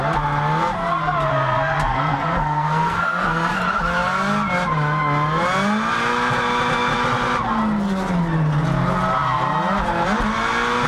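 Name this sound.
drift car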